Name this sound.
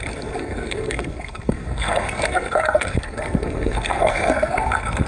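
water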